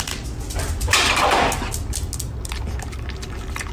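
Foil lid being peeled off a small plastic dessert cup: a rasping tear about a second in, with light crinkling clicks around it.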